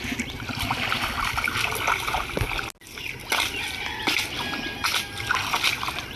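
Cast net being hauled up out of a shallow pond, water trickling and dripping from the mesh with scattered small splashes and sloshing.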